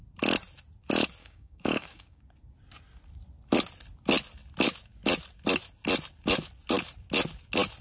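Pull-starter on a nitro RC truggy's .28 glow engine being yanked over and over, a sharp whirring rasp with each pull. There are four pulls, a short pause, then a quick run of about a dozen pulls at about two a second. The engine does not catch.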